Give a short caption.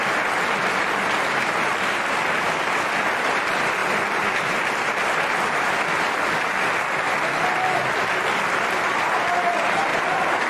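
Opera house audience applauding steadily after a tenor aria, the clapping starting as the orchestra's last chord dies away.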